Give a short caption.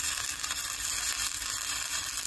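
Stick-welding arc burning a 5/32-inch 7014 electrode.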